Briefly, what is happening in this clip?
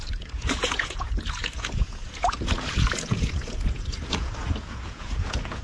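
Water sloshing and lapping against a kayak's hull, with a low rumble and scattered irregular knocks and clicks.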